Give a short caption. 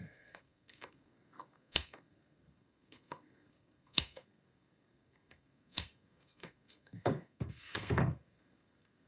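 Small craft scissors snipping foam mounting tape into squares while the pads are placed on cardstock.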